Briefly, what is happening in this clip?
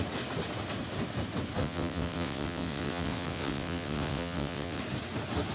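Stone crushing plant running: jaw crushers and belt conveyors giving a loud, steady mechanical rattle with a dense, irregular clatter of knocks.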